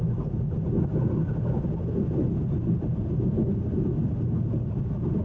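Steady low tyre and road rumble of a 2020 Kia e-Niro electric car driving on a packed-snow road, heard inside the cabin. With no engine running, the noise is all tyres and road.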